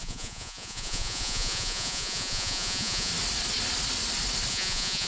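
Steady hiss of background noise in the recording, with no speech, slowly getting louder.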